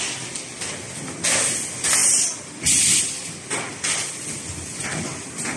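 Thermoforming vacuum packaging machine running, with several bursts of hissing air, the loudest about a third and halfway through, between mechanical knocks and a steady machine hum.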